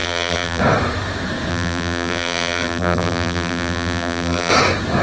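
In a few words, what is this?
breathing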